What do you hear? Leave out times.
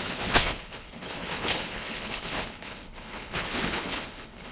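Irregular rustling and crinkling as a quilted saddle pad is handled and pulled out of its packaging.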